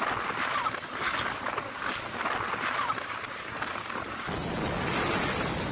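Jet ski running at speed over choppy sea: engine and rushing water mixed with wind buffeting the microphone. The low rush grows louder about four and a half seconds in.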